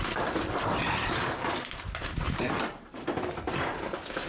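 Engine hoist loaded with an engine, pushed across corrugated metal roofing sheets: its casters scrape and rumble over the sheet metal, with irregular knocks and rattles.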